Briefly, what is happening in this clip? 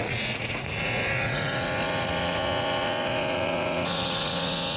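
AC TIG welding arc buzzing steadily while aluminum radiator tanks and fittings are welded.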